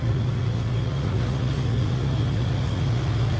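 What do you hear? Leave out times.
A steady low mechanical hum with a faint high whine that does not change.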